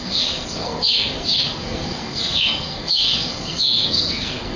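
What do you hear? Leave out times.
Small songbirds chirping.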